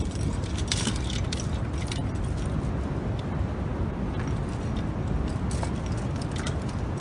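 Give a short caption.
Metal climbing gear, carabiners and cams racked on a harness, clinking in scattered light clicks as a climber moves up a rock crack.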